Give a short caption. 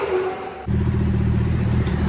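Supercar engines in short cut-together clips. First a Ferrari 458 Italia's V8 revs up and falls back as it drives past.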